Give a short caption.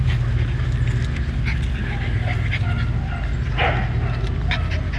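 Pembroke Welsh corgi puppies playing and making short, high little cries.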